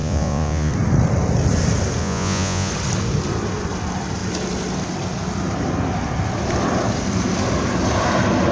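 Wind on the microphone over small waves washing against shoreline rocks: a steady rushing noise.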